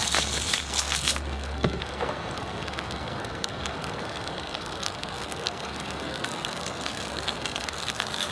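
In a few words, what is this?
grater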